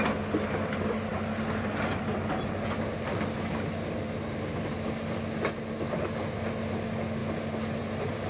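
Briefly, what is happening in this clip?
Diesel engine of a light Isuzu truck running steadily as the truck crawls through a shallow, rocky river, with scattered short knocks over the hum.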